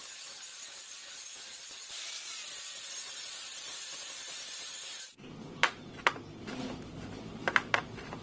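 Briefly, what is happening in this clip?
Metal parts and hand tools clinking and knocking on a workbench.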